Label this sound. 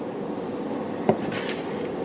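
spoon stirring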